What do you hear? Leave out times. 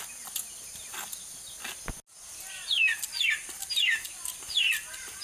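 Ducks quacking.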